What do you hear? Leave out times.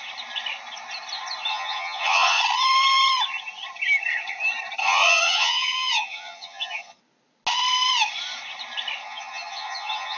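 Parrots calling: loud calls that rise and fall in pitch, three or four at a time, over a constant chatter of many bird chirps.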